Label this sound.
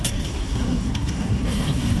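metal parts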